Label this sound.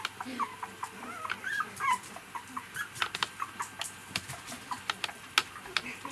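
puppy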